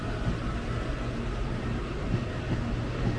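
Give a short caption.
Electric commuter train running at the station: a steady low rumble with faint humming tones underneath, with no sharp knocks or changes.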